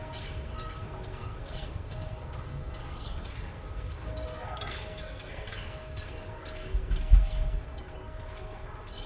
Iċ-Ċittadella, Victoria, Malta - square ambience
Pjazza Katidral, Victoria, Gozo island, afternoon ambience on cathedral square
(SD702, DPA4060)